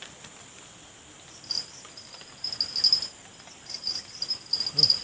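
Insects chirring in high-pitched pulsed trains, starting about two seconds in and growing louder, with a brief low sound near the end.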